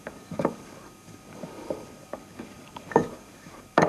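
Wooden rolling pin rolling out a double layer of dough on a floured worktop: a faint rubbing with scattered light knocks of the wood on the counter, a louder knock about three seconds in and a sharp click right at the end.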